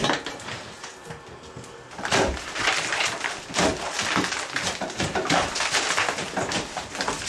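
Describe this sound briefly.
Demolition of a bathroom wall: drywall cracking and crunching as pieces are torn away, with irregular knocks and clatter of falling debris.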